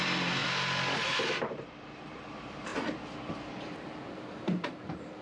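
Cordless reciprocating saw cutting through PVC drain pipe. Its motor comes up to speed at once, runs loud for about two seconds and stops abruptly. After it, a quieter steady hum runs on, with a couple of light clicks.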